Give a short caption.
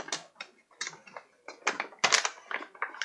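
Sheet of paper being folded and creased by hand: crisp rustling and crinkling in quick, irregular bursts.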